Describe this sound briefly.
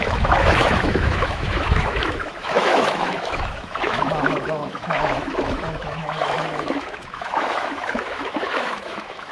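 Wading through shallow river water.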